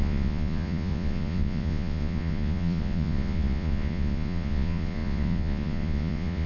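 Cabin noise inside a Boeing 777-200ER taxiing at low speed: a steady drone from the engines at idle with a constant low hum, over a rumble from the wheels on the taxiway.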